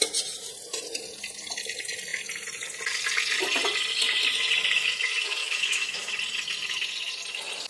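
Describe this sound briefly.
Steel spoon scraping and clinking against the inside of a pressure cooker while fried onions are lifted out of hot oil.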